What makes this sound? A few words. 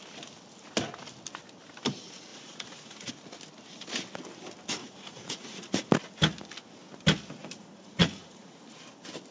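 footsteps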